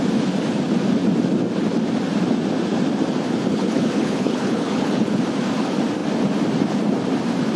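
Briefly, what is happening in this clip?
Sea surf breaking and washing up a sandy beach in a steady rush, with wind buffeting the microphone.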